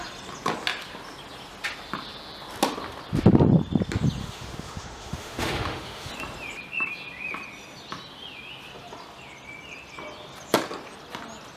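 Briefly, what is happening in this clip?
Tennis rally on an outdoor hard court: sharp racket strikes and ball bounces at irregular intervals.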